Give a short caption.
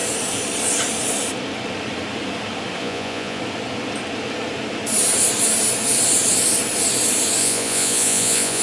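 Airbrush spraying a heavily thinned paint coat at raised air pressure.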